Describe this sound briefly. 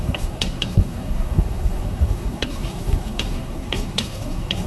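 Chalk on a blackboard during writing: many short taps and scratches, irregular and close together, over a low steady hum.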